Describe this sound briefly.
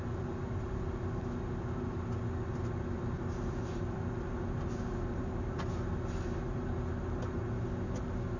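Refrigeration condensing unit running: a 20 HP Copeland semi-hermetic reciprocating compressor and its condenser fans make a steady mechanical hum with a buzzing drone.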